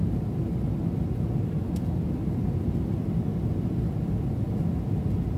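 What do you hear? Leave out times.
Steady airliner cabin noise at cruise: the even rumble of the engines and airflow heard inside the cabin.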